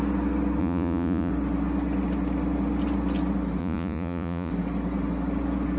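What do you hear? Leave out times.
Bobcat E10 mini excavator's diesel engine running steadily under working load while it digs a trench.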